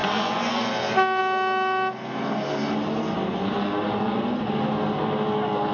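Small race car engines running together on a dirt track, their pitch rising and falling, with one horn blast held for about a second, about a second in.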